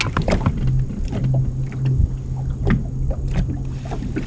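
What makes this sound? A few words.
trolling motor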